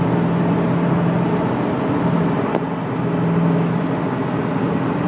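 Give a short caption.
Car engine droning steadily at highway cruising speed, with tyre and road noise, heard from inside the cabin; the drone fades and returns now and then.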